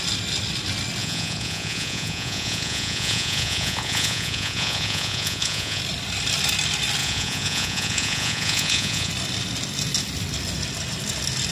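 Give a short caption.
Battery-powered toy train locomotive running on its plastic track: a steady motor whir with occasional sharp clicks.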